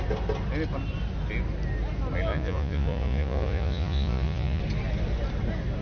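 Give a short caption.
Men talking in a crowd, voices overlapping, over a steady low rumble.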